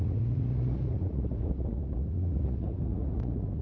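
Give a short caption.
Motorcycle engine heard from the rider's seat while riding in traffic.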